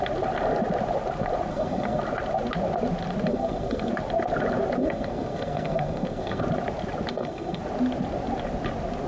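Underwater ambience heard from below the surface: a steady muffled rush with many small clicks and crackles scattered through it.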